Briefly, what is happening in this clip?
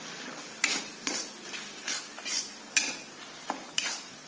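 Metal spatula stir-frying vegetables, meatballs and egg in a non-stick wok over a gentle sizzle.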